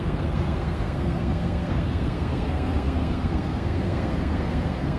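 Steady, low rumble of a large crowd walking and milling about outdoors, even throughout, with no single voice standing out.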